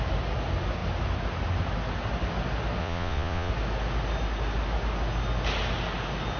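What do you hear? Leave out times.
Steady low rumble and hiss of a large factory hall's background noise.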